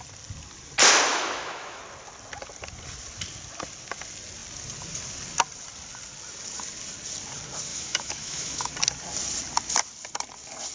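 A single gunshot about half a second in, echoing through the woods for about a second as it fades. Light rustling footsteps in dry leaves follow near the end.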